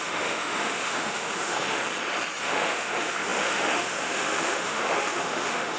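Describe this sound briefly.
Oxy-acetylene cutting torch running with a steady hiss as it burns through a seized ball joint nut and cotter pin on a truck's front axle steering knuckle.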